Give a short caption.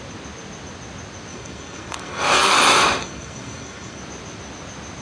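Masking tape pulled from its roll and torn off.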